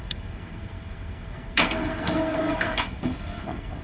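Epson P50 inkjet printer starting a CD print: its feed motor runs for about a second, with a steady whir and a few clicks, as it draws the loaded CD tray in. A faint click comes just before.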